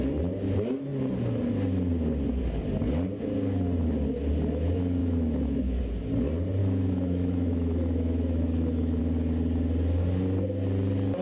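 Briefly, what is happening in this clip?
Alumicraft Class 10 off-road race car's engine, heard from on board.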